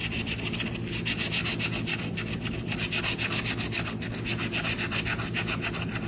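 Edge of a metal bottle opener scraping the latex coating off a paper scratch-off lottery ticket in a rapid run of short back-and-forth strokes.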